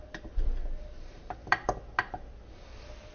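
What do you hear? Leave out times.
Metal ice cream scoop clinking and scraping against a glass jar and drinking glasses as chunky apple jam is scooped out and released.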